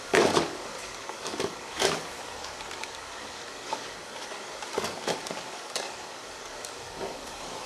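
Steady barbershop room noise with a couple of brief, louder knocks, one just after the start and one about two seconds in, followed by a few faint clicks.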